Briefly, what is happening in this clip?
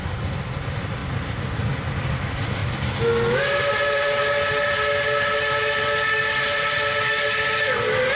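Steam locomotive's chime whistle sounding three blasts: two long ones and a shorter third, each a steady chord of several notes that wavers in pitch as it is opened and closed. Under it runs the low, steady rumble of the locomotive working toward the camera.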